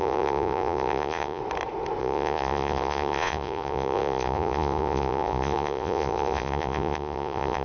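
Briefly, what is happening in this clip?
Road noise through a handlebar-mounted action camera on a racing bicycle rolling over rough asphalt.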